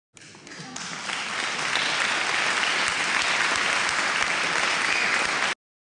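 Audience applauding, swelling over the first second or so and then holding steady before it cuts off abruptly.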